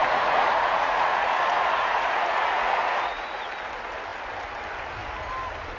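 Large ballpark crowd cheering and applauding a play in the field. The noise drops off sharply about three seconds in, leaving quieter crowd noise.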